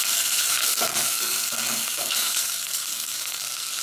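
Bacon and linguiça sausage sizzling as they fry in a stainless steel pot, with a silicone spatula stirring and scraping through them now and then.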